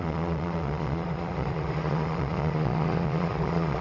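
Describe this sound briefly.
Yamaha MT-09's three-cylinder engine running under way, with wind rush.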